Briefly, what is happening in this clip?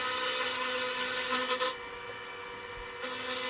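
A machine tool running steadily with a constant hum.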